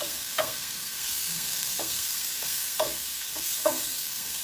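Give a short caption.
Sliced mushrooms sizzling as they are sautéed in a frying pan, with a wooden spatula scraping and clicking against the pan as they are stirred.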